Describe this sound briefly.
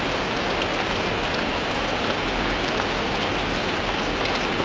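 Steady rain falling, an even hiss dotted with the ticks of single drops.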